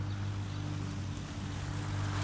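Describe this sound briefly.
Lawn mower engine running at a steady speed.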